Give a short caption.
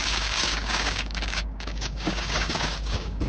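Scattered small clicks, taps and crinkling, as of objects being handled at close range.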